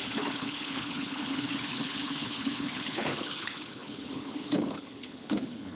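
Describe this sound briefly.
Water running into a kitchen sink and its drain.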